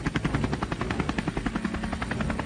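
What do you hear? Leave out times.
Rapid, steady rotor chop over a low rumble, like a helicopter's.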